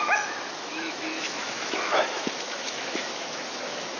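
Huskies in a cart-pulling team barking and yipping, in short calls that are loudest in the first half-second, with a few more about a second and two seconds in.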